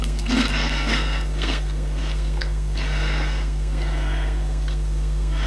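A person chewing baked corn puffs with the mouth closed: a few soft, scattered chewing crunches over a steady low hum.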